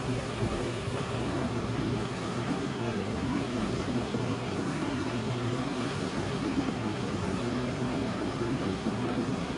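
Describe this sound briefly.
Steady hum of running machinery, an even whir with a low held drone.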